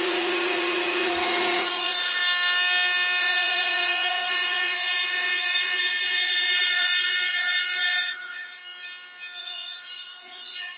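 Table-mounted Bosch GMF 1600 CE router running at full speed with a mitre lock cutter, a steady high whine, as a board is fed across it and the cutter machines the mitre lock profile into its end. The cut eases off about two thirds of the way through as the board clears the cutter, then the sound builds again near the end.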